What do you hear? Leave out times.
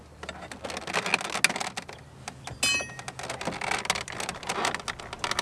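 Plastic door switch panel of a 2004 Chevrolet Silverado 2500HD being pried and worked out of the door trim by hand.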